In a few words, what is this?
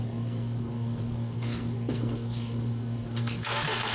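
car engine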